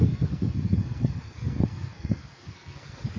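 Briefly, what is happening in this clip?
Strong, gusty cyclone wind.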